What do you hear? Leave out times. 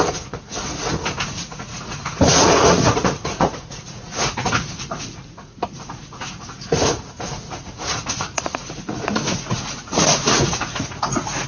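A dog and a rooster fighting.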